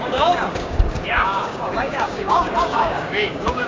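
Men's voices talking in a large hall, with a few dull low thuds, the loudest about a second in.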